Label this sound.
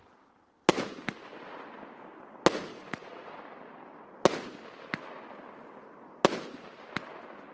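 fireworks cake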